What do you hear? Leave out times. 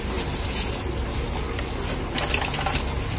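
Light clicks and handling noises from the metal parts of a stand fan's motor being fitted together, its shaft, spacers and bushings.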